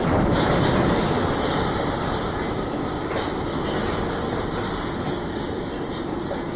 Hermankova ulica, Maribor, Slovenia - fence with vines and wind 2
this stretch, connected perpendicularly to the previous, had no vines directly attached, allowing the wind sounds to be clearer, and the adding the 'reverb' of distance to the percussive sounds coming through from the other stretch. both recordings made with contact mics.